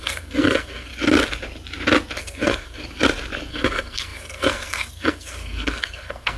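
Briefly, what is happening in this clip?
Close-up chewing of dry, flaky freezer frost.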